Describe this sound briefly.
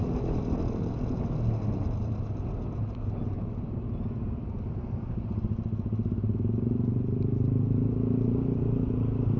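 Motorcycle engine running steadily at road speed, with road and wind noise.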